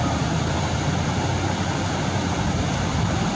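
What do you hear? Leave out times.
Steady rushing noise of a large waterfall, loud and even throughout.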